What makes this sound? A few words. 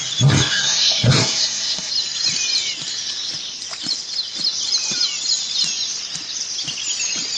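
lion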